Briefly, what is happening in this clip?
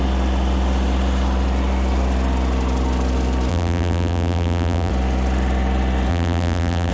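John Deere compact tractor engine running steadily while its red mower deck cuts tall grass.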